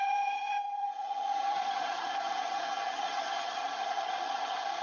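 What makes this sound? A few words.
steam locomotive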